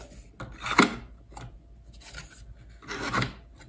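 Thin wooden panels of a flat-pack dice tower scraping and rubbing against each other as they are slid into their slots, with one sharp wooden click about a second in.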